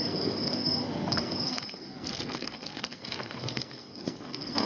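Plastic bag liner and crumpled newspaper packing rustling and crinkling as hands rummage through a shipping box, in a run of small crackles. A steady high-pitched tone sounds underneath.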